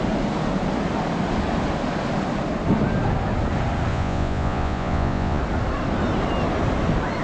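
Ocean surf washing onto a beach in a steady, continuous rush.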